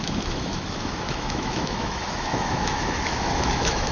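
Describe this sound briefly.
Road bike being ridden, with wind rushing over the microphone and tyre noise, and scattered light clicks.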